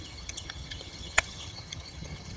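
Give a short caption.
Steady high-pitched insect drone, with scattered light clicks and taps and a brief rustle from hands handling food, a small glass spice jar and a wooden bowl on a wooden cutting board.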